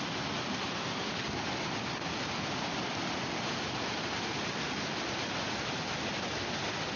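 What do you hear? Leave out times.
A waterfall pouring off a rock overhang and splashing into a rocky stream: a steady rush of falling and churning white water.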